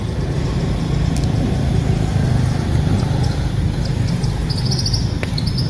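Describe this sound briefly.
Steady low outdoor rumble.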